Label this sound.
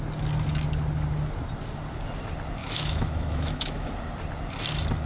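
waves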